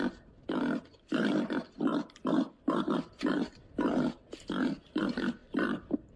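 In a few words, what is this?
babirusa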